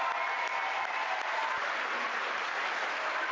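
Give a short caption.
Applause from a hall full of people clapping, steady and dense throughout.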